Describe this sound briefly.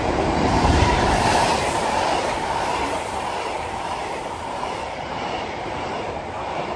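Freight train of tank wagons passing close by, the wheels rumbling and clattering on the rails.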